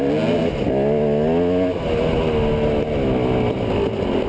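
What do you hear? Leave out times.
Dirt bike engine running steadily while riding along a gravel trail.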